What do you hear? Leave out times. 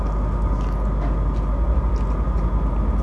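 Close-miked chewing and biting of a spicy chicken burger, many small mouth clicks scattered throughout, over a steady low hum.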